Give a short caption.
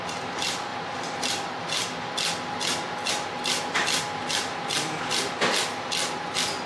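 Honekiri: a heavy knife making rapid fine cuts across a pike conger (hamo) fillet on a cutting board, slicing through the small bones.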